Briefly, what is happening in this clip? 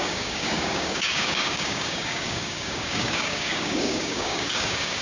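Steady rushing noise like rain or moving air.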